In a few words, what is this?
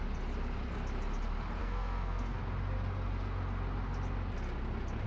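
truck engine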